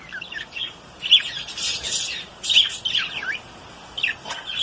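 Budgerigars chattering: a run of short, squeaky chirps, some sliding up or down in pitch, with a louder, harsher stretch of calls in the middle.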